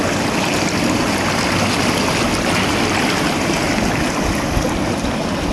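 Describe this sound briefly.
Lay-Z-Spa Milano inflatable hot tub with its air-bubble massage system running: the water bubbles and churns in a steady rushing hiss.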